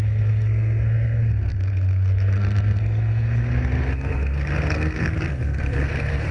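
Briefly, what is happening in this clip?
Motorcycle engine pulling away from low speed, rising in pitch.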